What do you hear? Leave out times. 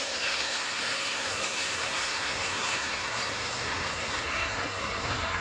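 An Airbus A320-family jetliner's twin turbofan engines spool up to takeoff thrust.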